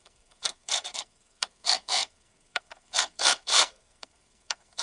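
Ratcheting wrench rasping on its back-swings, about a dozen short strokes at uneven spacing, as the camshaft bearing cap nuts are worked loose a little at a time.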